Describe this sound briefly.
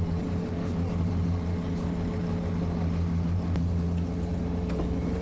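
All-terrain vehicle's engine running steadily under way, heard inside the cab, holding an even pitch.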